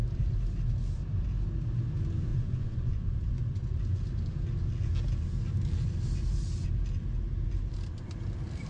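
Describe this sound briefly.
Steady low rumble of a car on the move, with no speech over it.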